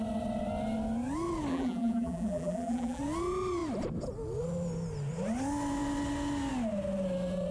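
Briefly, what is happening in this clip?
FPV quadcopter's electric motors and propellers whining, the pitch rising and falling as the throttle changes through banking turns.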